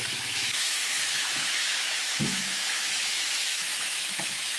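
Pieces of pangas fish deep-frying in a large steel pan of oil, a steady sizzle. Two short metallic knocks of a long-handled ladle against the pan or platter, the louder one about halfway through.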